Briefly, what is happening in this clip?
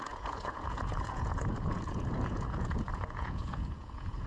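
Mountain bike riding a narrow gravel singletrack: tyres rolling over loose stones and the bike rattling, with wind rumbling on the camera microphone.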